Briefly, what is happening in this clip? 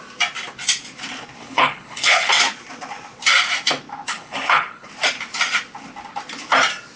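Irregular metallic clinks and scrapes: a steel putty knife worked against the sheet-metal vent blower hood of a power-vent water heater, prying at its stuck seal. One louder clank comes late on.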